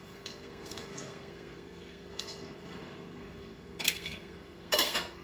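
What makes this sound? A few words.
utensils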